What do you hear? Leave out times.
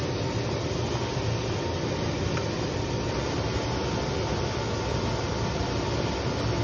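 Automatic bottom-hem station on a Pegasus industrial overlock machine running, a steady mechanical whir of high-speed sewing with no pauses.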